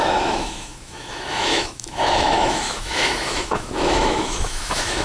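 Slow, heavy breathing: three breaths about two seconds apart, with a sharp click about three and a half seconds in.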